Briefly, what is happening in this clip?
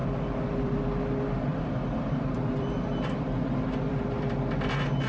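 Steady low mechanical hum and rumble of a running pellet smoker's fan.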